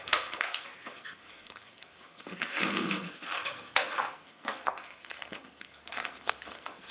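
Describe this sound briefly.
Six-week-old puppies playing and scuffling on bedding: scattered rustling and light clicks.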